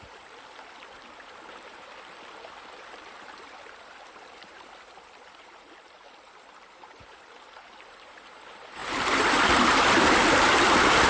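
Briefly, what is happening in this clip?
Running water of pool water features, such as spillovers and sheer descents.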